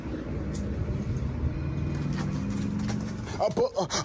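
A motor vehicle's engine running nearby, a steady low note that rises slightly in pitch partway through. A man's voice comes in loudly near the end.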